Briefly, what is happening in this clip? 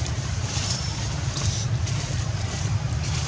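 Outdoor background noise: a steady low rumble with many brief rustles and soft crackles scattered through it.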